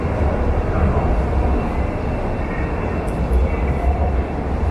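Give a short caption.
Paris Métro trains at an underground platform: a steady low rumble of running trains.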